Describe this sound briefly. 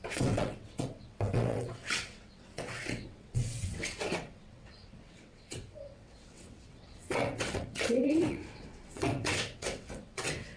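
Oracle cards being dealt and laid one by one onto a tabletop: a string of short slaps and slides of card on table.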